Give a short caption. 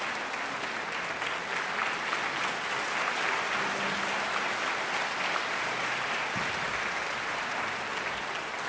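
Audience in a concert hall applauding: many hands clapping in a dense, steady patter.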